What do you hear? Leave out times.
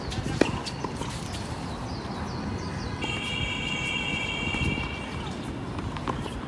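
Irregular sharp clicks of a doubles rally: racket strikes and quick footwork on a court.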